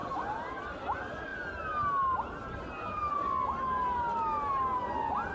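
Emergency vehicle sirens wailing, overlapping: each sweep rises quickly and falls slowly, and the sweeps come faster near the end.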